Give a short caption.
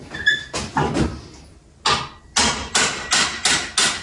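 Steel acrow props being knocked loose and taken down: repeated metallic clanks and knocks.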